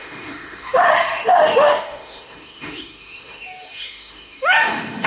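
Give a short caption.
Pet dog barking in three quick volleys of a few barks each, raising the alarm at a wild elephant.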